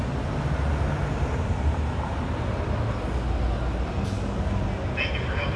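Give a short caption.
Downtown street traffic at an intersection: a steady low rumble of passing cars.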